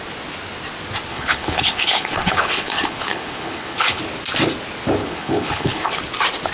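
West Highland white terrier making short, sharp excited sounds in several quick runs as it begs for a treat, after a quiet first second or so.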